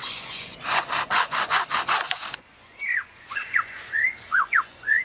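Superb lyrebird mimicking foresters' chainsaws: a run of harsh, rasping sawing strokes, about five a second. About halfway through it switches to a series of clear, sweeping whistled notes.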